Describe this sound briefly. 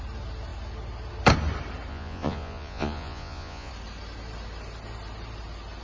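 Car doors of a Jaguar XF Sportbrake being shut.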